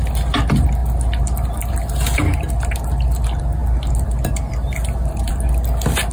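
A cat eating shredded chicken from a plate: a few soft, wet clicks and smacks of chewing, spaced out over a steady low background hum.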